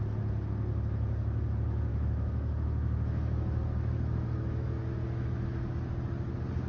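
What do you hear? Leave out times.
Cummins L9N natural-gas engine and ZF EcoLife automatic transmission of a 2019 New Flyer XN40 transit bus, heard from inside the cabin, pulling away and accelerating. A whine rises in pitch several times as the bus gathers speed.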